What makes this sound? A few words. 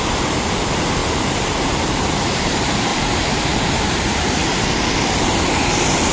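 waterfall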